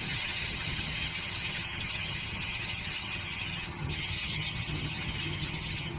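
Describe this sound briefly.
CO2 laser engraver working on a glass bottle turned on a rotary attachment.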